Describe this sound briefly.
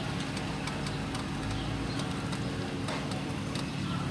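Steady low hum of a running vehicle engine.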